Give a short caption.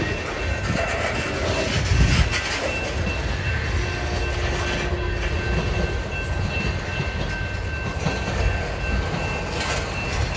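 Freight cars of a slow-moving mixed freight train rolling past: a steady low rumble of steel wheels on the rails, with occasional faint clanks.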